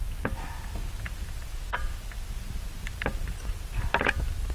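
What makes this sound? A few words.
footsteps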